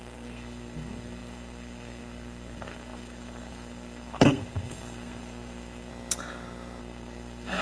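Steady electrical hum with a glass of water being handled at a lectern: a sharp knock about four and a half seconds in as the glass is set down, a lighter tap a couple of seconds later, and a soft breathy sound near the end.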